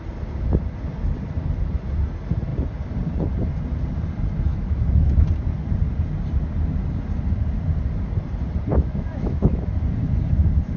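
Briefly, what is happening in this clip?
Road and engine noise inside a moving car's cabin: a steady low rumble, with a few light knocks scattered through it.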